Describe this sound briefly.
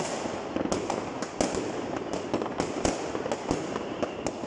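Many fireworks going off at once: a dense, continuous crackle of pops and bangs, with frequent sharper reports scattered throughout.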